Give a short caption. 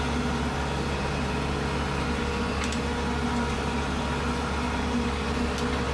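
Kubota Grand L4760 compact tractor's diesel engine working steadily under load, driving its front snowblower as it throws snow, heard from inside the cab.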